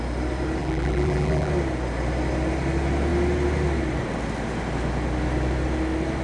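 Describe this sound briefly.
City bus engine and drivetrain heard from inside the cabin: a low rumble with a whine that climbs in pitch and drops back several times as the bus accelerates through its gears.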